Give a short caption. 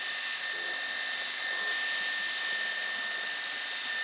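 Grizzly G0704 CNC mill's spindle running at 2500 rpm while a 3/8-inch 90° spot drill spots holes in an aluminium block.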